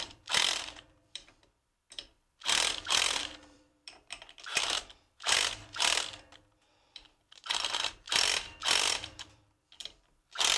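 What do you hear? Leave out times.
Cordless impact driver running in bursts, driving and snugging bolts into a kerosene forced-air heater's metal housing.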